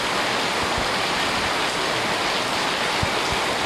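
Heavy downpour falling on a flooded paved alley: a steady, even hiss of rain.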